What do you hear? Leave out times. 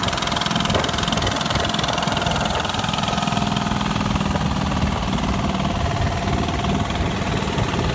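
Large engine of a custom-built motorcycle running loud and steady.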